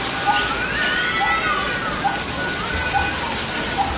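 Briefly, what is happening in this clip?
Wild birds calling.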